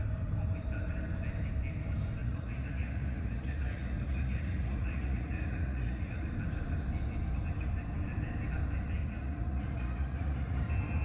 Catania, IT, Stazione Metro Giuffrida - Ambience
Station ambience, train approaching with amazing bass sounds, traveling one stop
Tascam RD-2d, internal mics.
via Vincenzo Giuffrida / corso delle Provincie, 22 February 2014